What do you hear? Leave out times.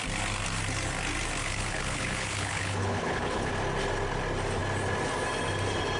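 A drum wood chipper and its engine running.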